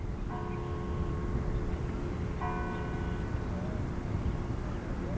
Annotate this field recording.
Condensed from a soundwalk and ride to the end of the big jetty, formerly used for waiting cargo ships. It is now Parc Rene Levesque, an extension of the bicycle path to the mouth of the Lachine harbour, by the rapids.